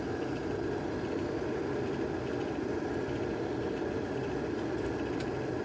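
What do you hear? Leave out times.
Small homemade forge running with a steady, loud roar of forced-draught fire as a knife blade is heated for hardening.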